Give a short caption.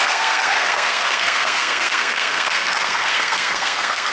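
Applause from many hands clapping, slowly fading.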